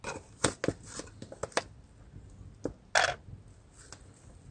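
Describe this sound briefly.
Scattered light knocks and clicks.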